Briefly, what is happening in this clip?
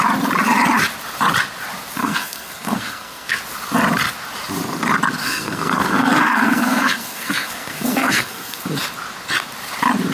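Young Staffordshire bull terriers play-growling in repeated rough bouts while tugging on a rope toy.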